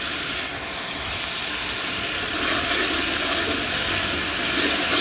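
Steady hissing of a large aluminium pot of dal, water and spices heating on the stove, with a slotted ladle stirring the liquid toward the end.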